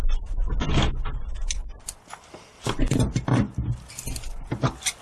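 Metal clinks, knocks and scrapes of a wrench working on a brass hose fitting, in two bursts with a short quiet gap about two seconds in, over a low rumble.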